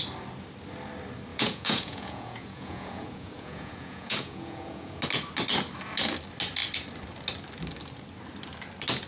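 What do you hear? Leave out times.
Metal Beyblade Metal Fusion spinning tops clashing as they spin in a plastic stadium. The sharp clacks come singly and in quick clusters of two to four, scattered irregularly.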